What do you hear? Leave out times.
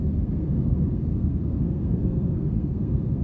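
Steady low rumble of an Airbus A320's jet engines and airflow heard inside the passenger cabin during the climb after takeoff.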